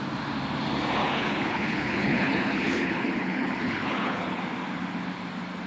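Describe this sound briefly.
A vehicle passing by.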